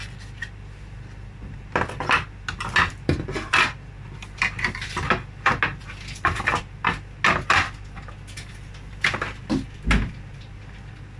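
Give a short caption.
Hard plastic parts of a tower fan and its base knocking, clicking and clattering as the fan is handled and its stand fitted: irregular separate knocks.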